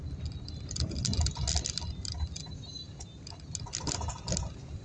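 Low rumble of a car driving slowly, heard from inside the cabin, with irregular clicks and rattles that bunch up about a second in and again around four seconds.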